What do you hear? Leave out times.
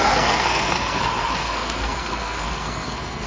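Accucraft Talgarth live-steam garden-railway locomotive and its coaches running past.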